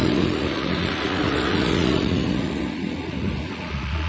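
Road traffic going by: motorcycle engines passing, then about four seconds in the deep rumble of an approaching tanker truck's diesel engine grows louder.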